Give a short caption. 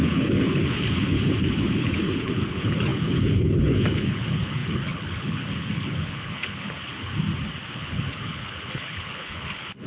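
Thunderstorm: steady rain noise under a continuous low rumble of thunder.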